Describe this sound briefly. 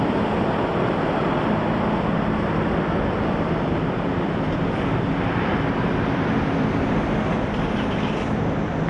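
Road traffic.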